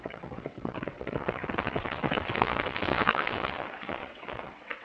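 A horse galloping up and pulling to a halt: a rapid run of hoofbeats that grows louder to a peak about three seconds in, then thins out.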